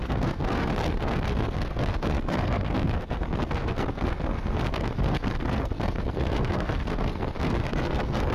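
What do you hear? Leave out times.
Wind buffeting hard on the microphone over the running inline-four engine of a BMW K1200R Sport motorcycle at road speed, heard from on the bike.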